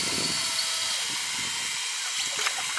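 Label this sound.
fishing reel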